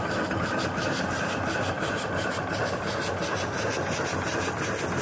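Small steam engine running steadily with a fast, even chuffing beat, with steam hissing from the engine and boiler.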